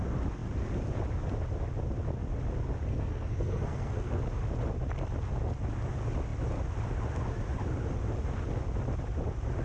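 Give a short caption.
Loud, steady wind buffeting the microphone of a skier's camera while skiing downhill, a deep rumble with the rough hiss of skis running over packed snow beneath it.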